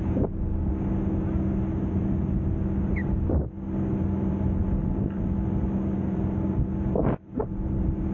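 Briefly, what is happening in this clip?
Wind buffeting the camera's microphone while parasailing at speed, with a steady low hum underneath and a few brief drops where the gusts let up.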